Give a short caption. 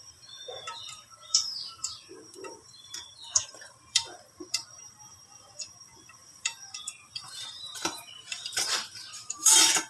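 Pieces of turmeric-coated dhela fish frying in hot oil in a nonstick pan.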